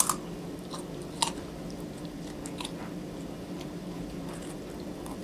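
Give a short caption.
Wolf pup chewing and gnawing a raw carrot, with scattered sharp crunches.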